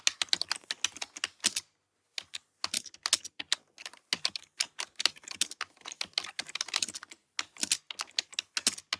Sound effects > Objects / House appliances
CMPTKey Cinematis RandomFoleyVol5 Peripherals Keyboard Generic Typing Normal
Steady, rhythmic typing with clear mechanical clicks. This is one of the several freebies from my Random Foley | Vol.5 | Peripherals | Freebie pack.
clicks, foley, keyboard, keystrokes, mechanical, neutral, peripheral, rhythmic, steady, typing